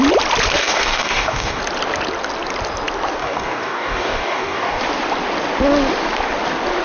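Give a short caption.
River water rushing steadily.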